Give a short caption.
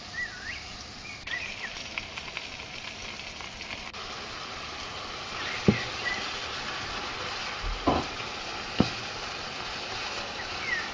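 Onions and minced meat frying in a pan, with a steady sizzle.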